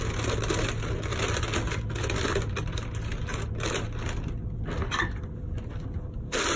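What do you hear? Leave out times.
Silver metallic foil wrapping paper crinkling and rustling in a cardboard shoebox as sneakers are lifted out.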